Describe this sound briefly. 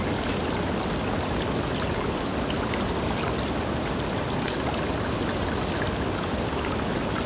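Shallow creek water running steadily over stones and through a small sluice box set in the current, with a few faint clicks.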